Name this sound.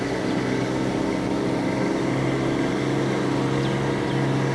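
ship whistle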